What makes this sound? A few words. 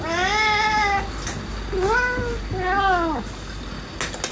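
cat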